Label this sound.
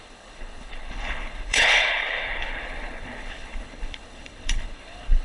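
shotgun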